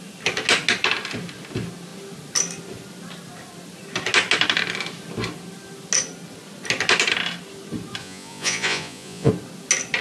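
Small plastic Lego pieces clicking and rattling as they are handled and pressed together, in short clusters of sharp clicks every second or two.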